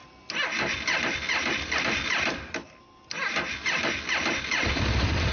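Honda CB500's parallel-twin engine being cranked by its electric starter in two bursts with a short pause between, then catching and running near the end. The cranking is on a battery that is down a bit.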